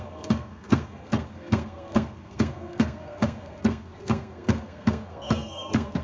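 Large drum beaten in a steady rhythm, a little over two strokes a second, each stroke booming and falling in pitch. A short high whistle tone sounds about five and a half seconds in.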